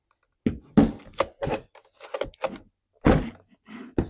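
Stihl MS 271 two-stroke chainsaw being pulled over by hand on its recoil starter, a series of sharp thunks and rattles from the rope, starter and saw body. The loudest come about a second in and again past three seconds. The engine turns over without firing, as a saw in for not starting.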